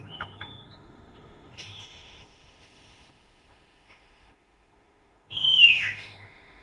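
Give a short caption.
Bird chirping.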